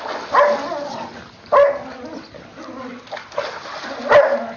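A dog barking, four sharp barks at uneven spacing, over water splashing as dogs wade in a backyard spa.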